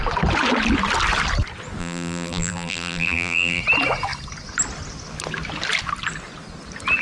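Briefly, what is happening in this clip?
Kayak paddle strokes.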